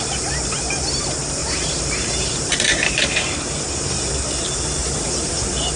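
A quick cluster of three or four sharp clicks about two and a half seconds in, metal chopsticks knocking against the bowl, over a steady background hiss.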